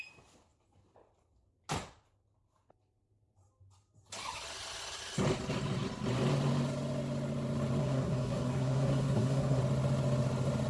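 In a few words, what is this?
car engine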